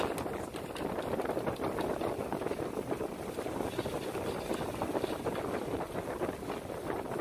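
Steady rushing noise aboard a fishing boat at sea, with wind buffeting the microphone.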